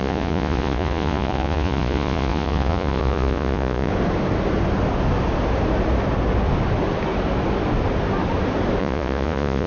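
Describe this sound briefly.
Steady rush of water cascading over the rocks of the Trevi Fountain into its pool.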